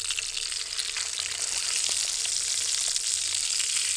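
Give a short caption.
Salmon frying in oil in a carbon steel skillet over campfire coals: a steady sizzle with crackles.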